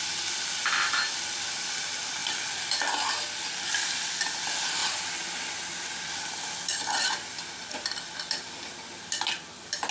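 Chopped vegetables sizzling in a little hot oil in a pressure cooker pot, the sizzle slowly dying down, while a metal spoon stirs them and scrapes and knocks against the pot several times, most often near the end.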